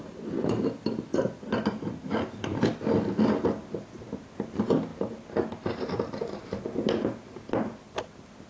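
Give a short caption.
Metal clicks, knocks and scraping as a homemade bolt-action rifle action is handled and its bolt worked, with parts knocking on a wooden table.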